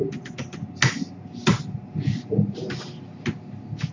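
Typing on a computer keyboard: a string of irregular key clicks, some louder than others.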